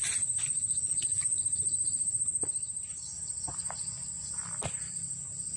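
Insects trilling in the waterside vegetation, one steady high-pitched note that never stops. Scattered light clicks and knocks come over it, with one sharper click about four and a half seconds in.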